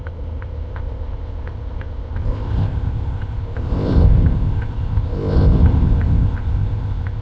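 Mercedes-Benz Antos truck's diesel engine idling, heard from inside the cab, with two swells in engine sound in the middle of the stretch as it is briefly revved. The hazard-light flasher ticks steadily, about two or three ticks a second.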